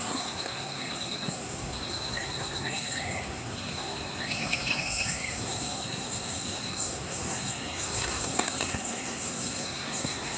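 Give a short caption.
Forest ambience.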